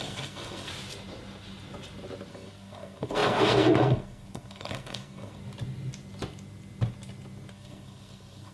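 Handling noise from a flat-panel LED monitor being laid down on a table: a brief scraping thump about three and a half seconds in, then a few light taps and a sharp click as hands settle the panel. A faint steady low hum lies underneath.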